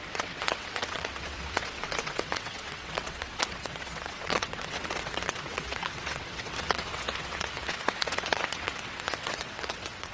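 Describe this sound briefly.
Steady rain falling, with many sharp drop impacts close by.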